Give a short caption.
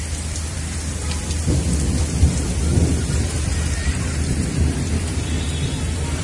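Heavy monsoon rain falling steadily.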